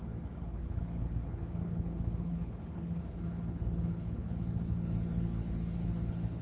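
Engine idling: a steady low hum that does not change.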